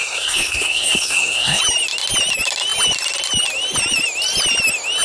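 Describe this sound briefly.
Claw hammer tapping nails into thin wooden strips laid across solid-wood planks, in short irregular knocks.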